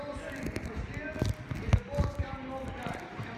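Indistinct chatter of boat passengers, with a few sharp, dull thumps about one and a half seconds in.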